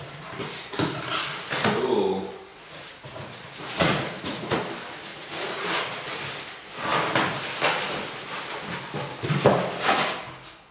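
A large cardboard shipping box being opened by hand: irregular scraping and rustling of the cardboard flaps being pulled back, with foam packing peanuts rustling, and a few sharper knocks.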